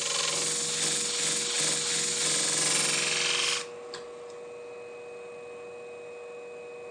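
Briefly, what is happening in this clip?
Scimech Flathone sharpening machine's spinning abrasive disc grinding a shear blade's edge near the tip.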